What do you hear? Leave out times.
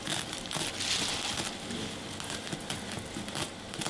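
Wall-to-wall carpet being cut with a utility knife and pulled back from the floor: dense, irregular crackling and tearing as the backing comes away.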